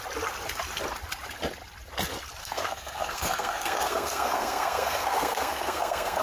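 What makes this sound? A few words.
splashing fish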